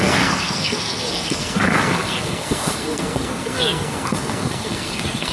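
A ridden dressage horse snorting twice, two short breathy blasts about a second and a half apart, over faint background chatter.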